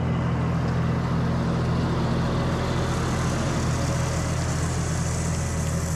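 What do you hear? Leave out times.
John Deere 5075M tractor's diesel engine running steadily as the tractor drives past.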